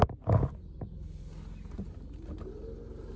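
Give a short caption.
Phone being handled inside a car.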